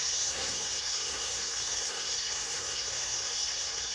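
Belt-driven centrifugal water pump at a tube well running, with a steady hiss of water spraying from a leak on its casing over the low, even rumble of the 23 hp Peter diesel engine driving it.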